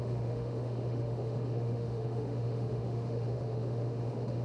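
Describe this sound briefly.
Steady low drone of cabin noise inside a Boeing 717 airliner in flight, whose engines are rear-mounted Rolls-Royce BR715 turbofans.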